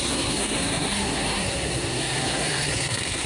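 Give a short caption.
Lexmoto Valiant motorcycle engine running as the bike is ridden off.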